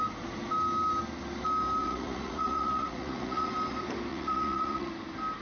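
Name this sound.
backhoe loader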